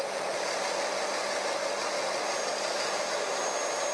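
Merax FE-50 magnetic-base drill's motor running steadily in reverse, backing an M16 tap out of a freshly tapped hole at the end of its automatic tapping cycle.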